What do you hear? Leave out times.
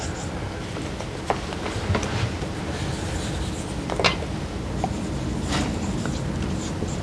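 Marker pen writing on a whiteboard: faint scratchy strokes, broken by a few light clicks.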